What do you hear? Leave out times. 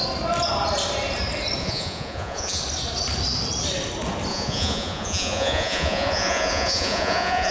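A basketball bouncing on a wooden court during a game, amid players' and spectators' voices, in a large reverberant sports hall.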